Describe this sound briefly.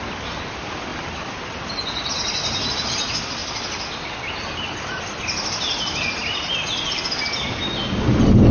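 Thunderstorm.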